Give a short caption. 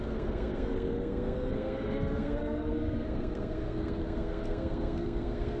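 KTM RC 390's single-cylinder engine running hard at highway speed.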